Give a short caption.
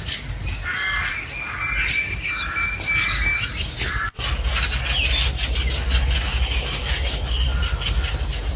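Several wild songbirds singing and calling together: short chirps, fast trills and runs of repeated high notes, over a steady low rumble.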